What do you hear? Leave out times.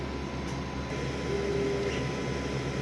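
Longer Ray5 10W laser engraver running.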